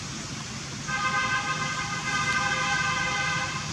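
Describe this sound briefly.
Steady low rumble of distant road traffic.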